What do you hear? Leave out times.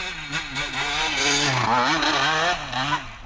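Dirt bike engine running as it is ridden.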